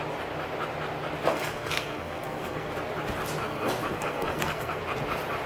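American Bully mother dog panting steadily and rhythmically with her mouth open. A few light knocks come about one and a half seconds in.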